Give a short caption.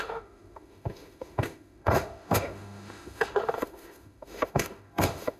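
Knives cutting onions on wooden cutting boards.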